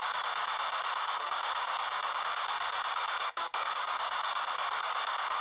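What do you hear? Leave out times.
P-SB7 spirit box sweeping through radio stations, giving loud continuous static through an external speaker.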